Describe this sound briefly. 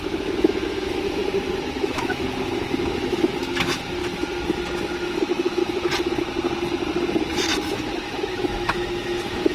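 Original Prusa i3 3D printer's stepper motors whirring and chirping as the print head moves back and forth laying down infill, over a steady hum, with scattered light clicks.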